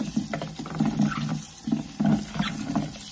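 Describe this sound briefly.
Kitchen faucet running into a stainless-steel sink while small potatoes are rinsed and rubbed by hand in a plastic colander, the potatoes knocking and rolling against each other in the colander. The water breaks off briefly early on.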